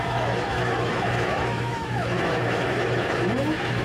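Studio audience and contestants applauding, a steady wash of clapping with scattered voices, heard through a television's speaker.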